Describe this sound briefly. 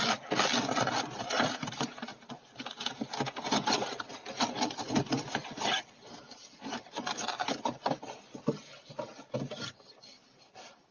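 Small cardboard box being handled and opened and an LED bulb slid out of it.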